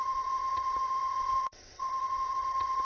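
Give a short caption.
Television test-card tone.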